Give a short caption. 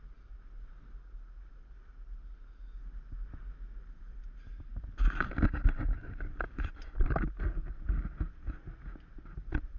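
Wind rumbling on the microphone over water lapping against the hull of a small open boat.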